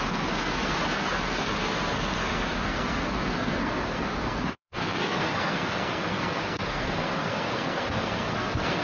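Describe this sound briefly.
Steady rush of water from a clough stream overflowing and cascading.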